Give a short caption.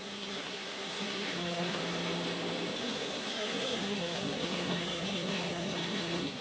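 Belt grinder running, with a steel axe head ground against the moving abrasive belt. The sound is continuous, and its level and tone change abruptly several times as the grinding passes change.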